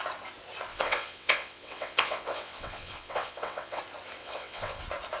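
Wooden spoon stirring thick roasted red pepper purée in a non-stick frying pan, scraping and knocking against the pan in irregular strokes.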